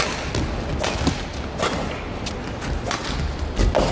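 Badminton rally: sharp cracks of rackets striking the shuttlecock, five strong hits about a second apart, over the steady hum of an arena.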